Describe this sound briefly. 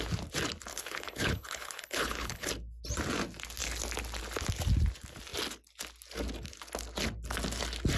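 Hands squeezing and kneading a large glossy slime packed with foam beads, giving a dense run of crackles and pops, with a few brief pauses.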